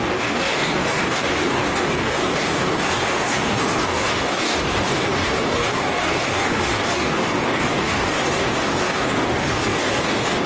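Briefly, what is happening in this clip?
Freight train of open-top gondola wagons rolling past, a loud steady rumble and clatter of steel wheels on the rails.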